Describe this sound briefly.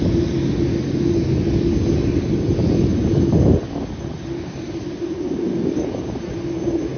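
Jet aircraft on an airport ramp: a steady engine drone with a held tone and a rushing roar.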